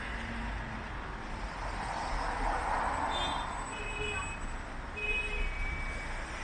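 Road traffic: vehicles running past with a steady low rumble, one passing more loudly about one and a half to two and a half seconds in. A few short, faint tones sound over it in the second half.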